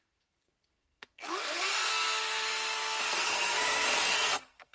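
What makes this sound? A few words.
chainsaw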